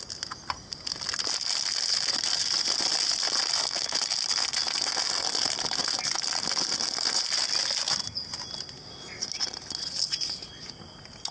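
Foil wrapper crinkling and crackling as it is unwrapped by hand from a small plastic toy figurine. The crinkling stops about eight seconds in, leaving only a few faint clicks of handling.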